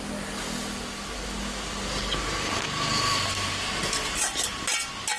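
Batter being mixed by hand in a glass bowl, over a steady background hiss and hum, with a few short sharp wet clicks near the end.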